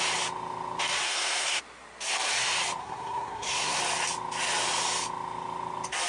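Airbrush spraying paint in several short hissing bursts, with pauses between them and a steady hum under most of the spraying.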